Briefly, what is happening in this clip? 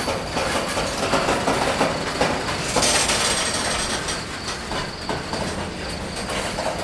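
Norfolk Southern freight train's covered hopper cars rolling past close by, wheels rumbling and clattering on the rails with a steady high-pitched wheel squeal.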